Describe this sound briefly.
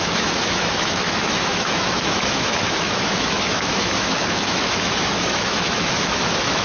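Rain falling steadily, a dense even patter with an occasional sharper drop.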